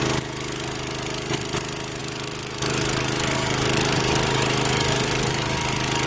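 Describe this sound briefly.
Two-wheel walking tractor's small engine running steadily under load as it drives a rotating disc plow through sod, with mechanical clatter over the engine hum.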